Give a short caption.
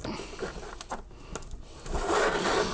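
A nylon-braided Cat 8 LAN cable being handled, coiled and strapped into a tight bundle by hand: irregular rustling, scraping and rubbing noises that come in uneven bursts.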